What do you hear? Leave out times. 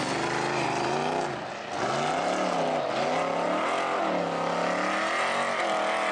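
Dirt-track stock car engine running hard, its pitch rising and falling again and again as it revs and lifts through the corners.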